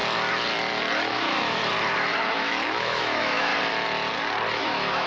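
Two-stroke chainsaw engine running loud at high revs, its pitch swelling up and falling back about three times.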